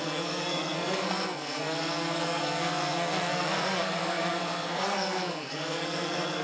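DJI Mavic 3 quadcopter's propellers and motors whining close to the microphone in flight. The pitch dips briefly three times as the motor speed drops and recovers.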